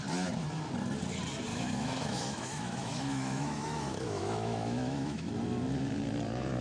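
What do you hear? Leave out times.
Dirt bike engines revving up and down as several enduro bikes accelerate past close by, their pitch rising and falling again and again without a break.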